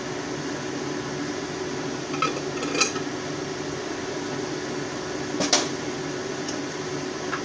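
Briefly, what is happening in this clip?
Kitchenware clinking and knocking at a gas stove with a small frying pan on it.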